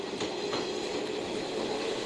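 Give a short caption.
JR West 113 series four-car electric train pulling out and accelerating.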